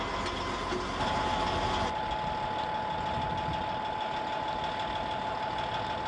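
Caterpillar D8 bulldozer's diesel engine running steadily under load as it inches forward to pull a tow strap tight. A steady high whine joins about half a second in.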